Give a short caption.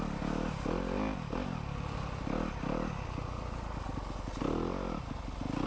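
2024 Yamaha YZ250FX's 250 cc four-stroke single-cylinder engine running under the rider's throttle at low trail speed, its revs rising and falling again and again, with a few short drops as the throttle is let off.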